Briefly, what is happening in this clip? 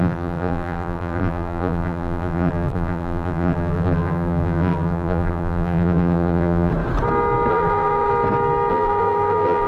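Car driving on a wet highway with steady road and tyre noise.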